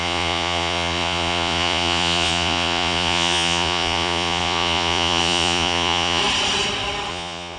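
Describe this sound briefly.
Thameslink Class 700 electric multiple unit pulling away from the platform, its traction motors whining in several tones that slowly rise in pitch as it gathers speed.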